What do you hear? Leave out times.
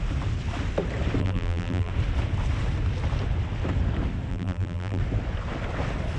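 Wind buffeting the microphone as a low rumble, over the steady rush and splash of water streaming past the hull of a Musto Skiff sailing fast in a strong breeze.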